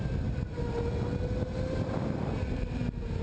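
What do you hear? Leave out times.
Electric go-kart motors whining, the pitch rising and falling as the karts speed up and slow through the corners, over a steady rumble of tyres on the track. Late on, one whine climbs from a low pitch as a kart accelerates hard.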